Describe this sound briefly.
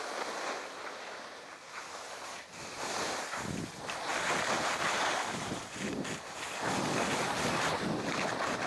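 Wind rushing over the microphone of a camera carried downhill on skis, mixed with the hiss and scrape of skis sliding over snow.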